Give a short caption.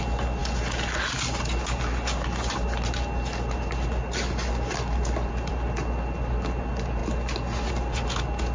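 Plastic binder pockets and paper banknotes rustling and crinkling as they are handled and flipped through, with scattered small clicks.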